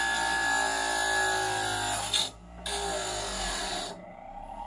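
Mastercraft MAXIMUM 6-inch variable-speed bench grinder running at full speed with wood pressed against the spinning wheel: a harsh grinding over the motor's whine, broken off briefly about halfway. About four seconds in the wood comes away and the wheel runs on free, quieter.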